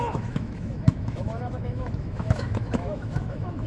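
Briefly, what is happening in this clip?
Players' voices calling out during a volleyball game, with sharp smacks of the ball being struck now and then.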